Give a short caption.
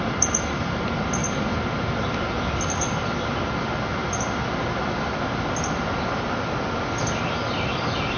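Male ruby-throated hummingbird calling from a perch.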